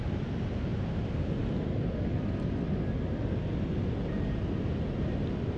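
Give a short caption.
River rapids rushing: a loud, steady wash of white water that holds even throughout.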